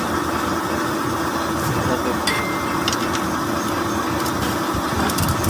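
An engine idling steadily, with a few light metallic clicks scattered through it.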